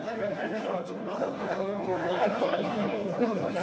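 A crowd of men talking over one another, many voices at once with no single voice standing out.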